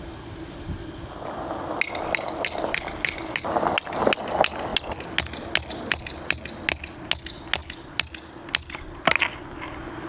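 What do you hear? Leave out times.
Steel tent pegs being driven into gravel ground with a wooden-handled camping hammer.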